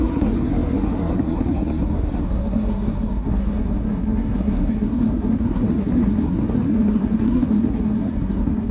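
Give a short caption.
Kawasaki Ninja H2's supercharged inline-four engine running loudly at a steady pitch.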